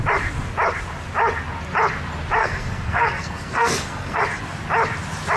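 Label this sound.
dog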